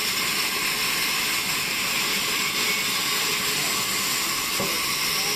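Large band saw running, a steady high hiss with no change in pitch or level.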